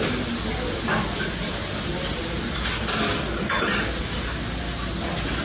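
Restaurant room sound: dishes and cutlery clink and knock several times over a steady background hiss.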